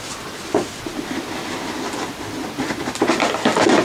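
A black cardboard gift box being opened by hand: a light knock about a second in, then rustling and scraping of the lid and packaging, with the loudest bump near the end.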